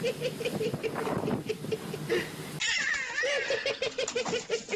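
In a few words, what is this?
laughter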